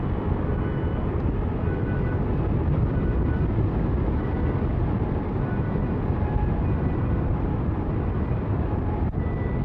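Steady wind noise on the microphone of a hang glider in flight, a loud, even rush of airflow. Faint short high beeps come and go over it.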